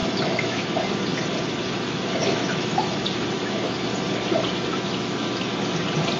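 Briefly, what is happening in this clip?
Reef aquarium water trickling and dripping steadily, with small irregular plops over a faint constant hiss.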